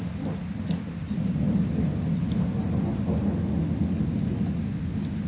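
Steady rain with a low rumble of thunder that swells about a second in and rolls on. A few faint sharp crackles from a fireplace sit on top.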